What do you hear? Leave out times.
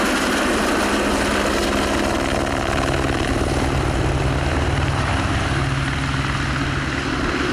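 Airbus H125 helicopter hovering low and moving past, its single turboshaft engine whining steadily high over the beat of the main rotor.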